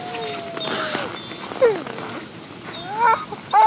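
Huskies howling: a faint, long, slightly falling howl in the first second, a short falling whine around two seconds in, then rising calls that build to a loud howl near the end.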